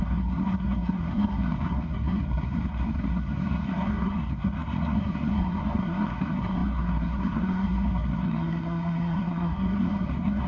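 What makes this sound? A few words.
car engine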